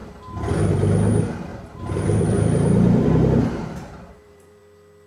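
Nissan 300ZX's 3.0-litre twin-turbo V6 running on open downpipes, with no catalytic converters and no exhaust, revved up twice. The engine sound dies away about four seconds in, leaving a faint steady hum.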